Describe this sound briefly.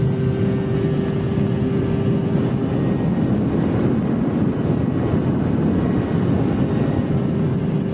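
Mini Talon FPV plane's brushless motor (Sunnysky 2216 KV1250) spinning an APC 9x6 propeller, heard through the onboard camera with a constant rush of airflow. A steady motor whine sits over the rush.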